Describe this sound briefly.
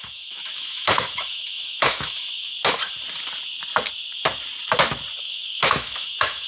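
Bamboo being chopped with a blade.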